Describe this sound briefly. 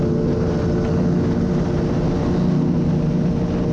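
Sport motorcycle engine running steadily in sixth gear at highway cruising speed, with a strong rush of wind over the microphone.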